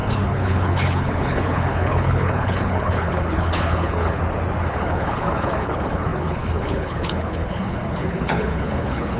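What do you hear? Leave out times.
Ratchet and socket on a long extension working the mounting nuts of a newly fitted brake master cylinder: scattered metallic clicks and clinks.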